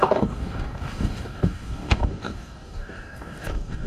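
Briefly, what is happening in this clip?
A paper shop towel rubbing and wiping over plastic parts, with irregular knocks and clicks as the hand and towel bump the plastic.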